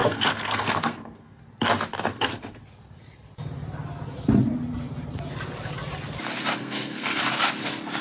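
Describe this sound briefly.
Workshop handling sounds.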